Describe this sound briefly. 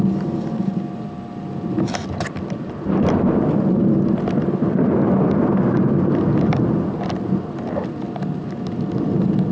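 Thunder rolling during a thunderstorm: long, low rumbles that swell and fade.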